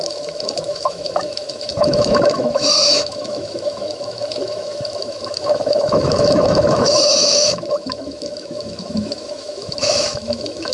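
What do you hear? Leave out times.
Scuba diver's regulator breathing underwater.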